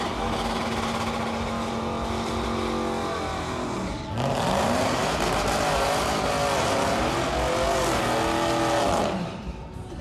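Pickup truck V8 held at high revs during a burnout, rear tires spinning and squealing. The engine note holds steady, drops briefly about four seconds in, then climbs and holds louder before falling off near the end.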